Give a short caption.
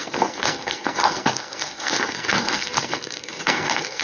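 Thin plastic shrink wrap on a Blu-ray case being picked open and peeled off: irregular crinkling and crackling of the plastic.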